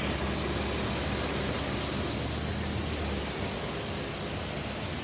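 City transit bus engine running as the bus pulls away over wet pavement, a steady low hum under a constant hiss of wet road noise; the lowest part of the engine hum drops away about three and a half seconds in.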